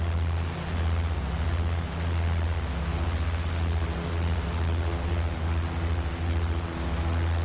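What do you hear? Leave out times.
Multirotor drone's motors and propellers humming steadily at close range, a low buzz with several steady tones above it that never lets up.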